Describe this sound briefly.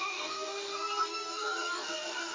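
Pedal-powered generator whining.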